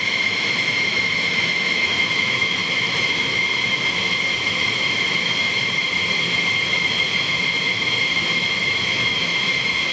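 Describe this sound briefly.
Pratt & Whitney F100-PW-220 turbofan engines of an F-15 Eagle running on the ground with a steady high-pitched whine made of several tones.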